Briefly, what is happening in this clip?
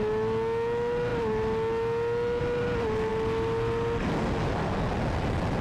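Kawasaki ZX-10R sportbike's inline-four engine, first cruising with the revs slowly climbing.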